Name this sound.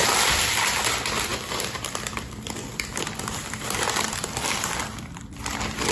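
baking paper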